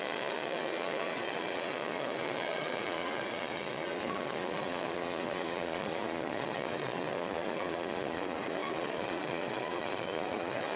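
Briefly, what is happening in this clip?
Freight train of empty potash covered hopper cars rolling past, with a steady rumble and clatter of wheels on the rails.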